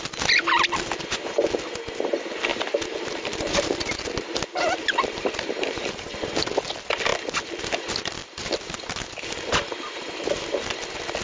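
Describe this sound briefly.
Plastic bags full of beads crinkling, with the beads inside rattling, as packets are handled and laid into a plastic drawer: a steady run of small clicks and crackles.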